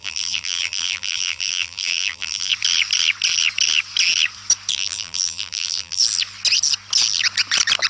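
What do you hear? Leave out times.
A flock of edible-nest swiftlets calling: dense, rapid high-pitched twittering and chattering, the kind of call recording played to lure swiftlets into nesting houses.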